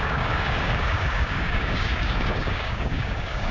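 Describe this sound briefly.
Wind buffeting the microphone of a skier's camera, over the continuous scraping hiss of skis running on hard-packed groomed snow; steady throughout with small surges.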